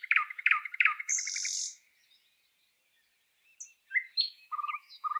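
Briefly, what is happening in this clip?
Songbirds chirping faintly: short calls and rapid trills in two spells.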